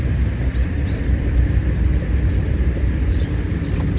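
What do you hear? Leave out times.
Outdoor ambience: a steady low rumble of wind on the microphone, with a few short, faint, high bird chirps.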